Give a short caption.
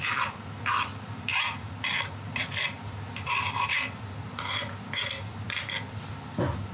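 Hand filing on steel frame tubing.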